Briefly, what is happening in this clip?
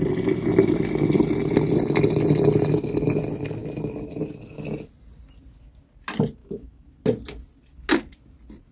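Water poured from a metal jug into a metal teapot.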